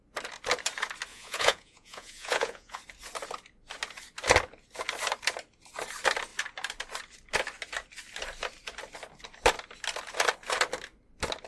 plastic toy dart gun hits
me moving parts of a dart gun around to make interesting sounds. recorded at my desk